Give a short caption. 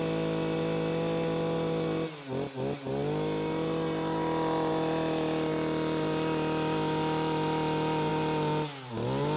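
Mitsubishi TL26 brush cutter's 26cc two-stroke engine opened up from idle to full throttle and held at a steady high pitch.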